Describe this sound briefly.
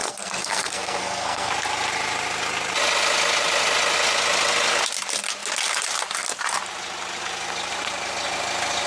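Car tyre rolling slowly over plastic toys and crushing them, with the car's engine running at idle: about five clusters of sharp cracking and snapping of breaking plastic over steady engine noise.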